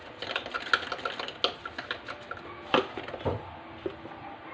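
Salt being shaken out of its container into a bowl of yogurt: a fast, irregular run of small rattling clicks for about two and a half seconds, then a sharper knock and a dull thud about three seconds in.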